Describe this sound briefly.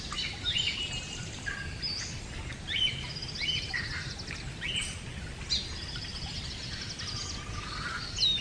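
Pet parrots chirping and whistling: many short, overlapping chirps and rising and falling whistles, over a steady low hum.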